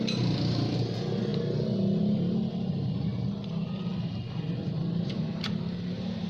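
An engine running steadily with a low rumble, with two short clicks, one about half a second in and another about five and a half seconds in.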